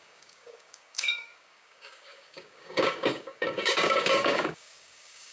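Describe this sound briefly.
Clinks and clattering as a tornado-potato skewer is fitted into an air fryer basket.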